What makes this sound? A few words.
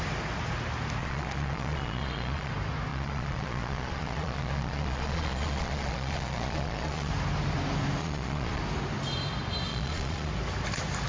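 engine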